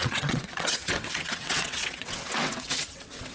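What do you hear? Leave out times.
Foil trading-card pack wrapper being crinkled and torn open by hand, in irregular bursts of crackling and tearing.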